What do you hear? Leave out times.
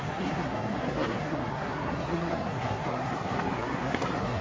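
Freight train cars rolling past on the rails: a steady rumble of wheels on track with faint, irregular clicks.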